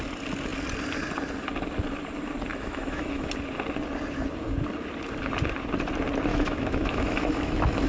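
Camera drone hovering, its propellers giving a steady hum that grows louder in the second half.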